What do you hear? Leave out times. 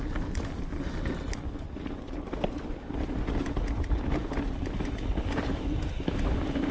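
Specialized Stumpjumper full-suspension mountain bike riding down a dirt trail: tyres rolling and skidding over dirt and rocks.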